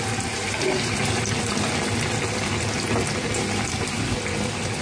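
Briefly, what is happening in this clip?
Jangiri deep-frying in hot oil in a pan: a steady sizzle with scattered small crackles.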